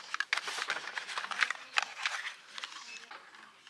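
Small cardboard toothpaste boxes rustling and clicking as they are taken off a shelf and handled, a run of crackles that is busiest in the first couple of seconds and then thins out.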